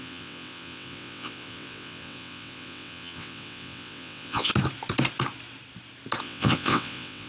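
Computer keyboard keystrokes: a quick run of sharp taps about four and a half seconds in, then three single taps over the next two seconds, with little else audible before them.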